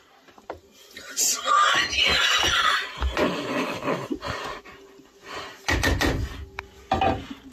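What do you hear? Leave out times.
Wooden spoon spreading thick cheese sauce in a metal baking pan: scattered scrapes and soft wet sounds.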